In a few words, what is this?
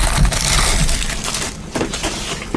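plastic wrap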